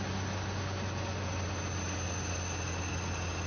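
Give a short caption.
Caterpillar D6R XL bulldozer at work: its diesel engine running steadily under load, with a thin high whine above the engine.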